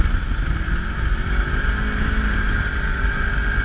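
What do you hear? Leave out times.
Polaris RZR 1000 side-by-side's parallel-twin engine running hard, its pitch rising and falling again and again with the throttle, over a heavy low rumble and a steady high whine, heard from inside the cab.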